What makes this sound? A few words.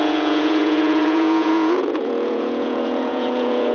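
race car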